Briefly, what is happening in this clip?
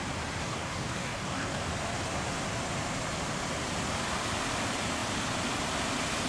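Steady noise of engines and rushing air inside a C-17 cargo hold in flight.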